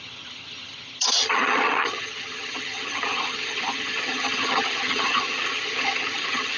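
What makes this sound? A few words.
radio static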